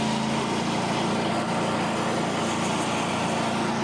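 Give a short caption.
Frontier OS27 portable band sawmill running under load, its small gas engine driving the band blade through a white oak log.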